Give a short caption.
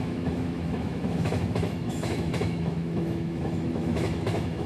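Avanti West Coast Class 390 Pendolino electric train running past.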